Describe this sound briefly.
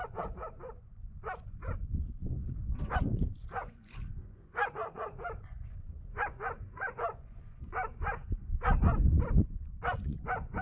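A dog barking repeatedly in short clusters of sharp barks, over a steady low rumble.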